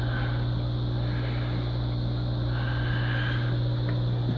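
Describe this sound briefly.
Aquarium air pump humming steadily, with the air stone bubbling in the tank.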